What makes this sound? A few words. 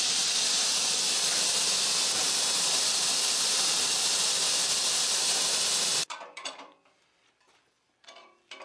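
gas torch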